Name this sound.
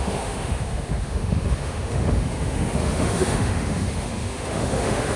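waves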